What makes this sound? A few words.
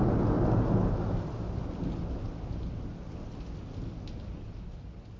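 thunder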